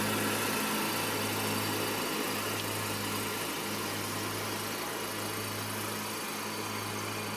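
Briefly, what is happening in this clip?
Car engine idling, heard from inside the parked car's cabin: a steady low hum over an even hiss, dipping briefly a few times.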